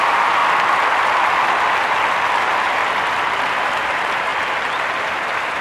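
A crowd applauding with steady clapping that slowly dies down.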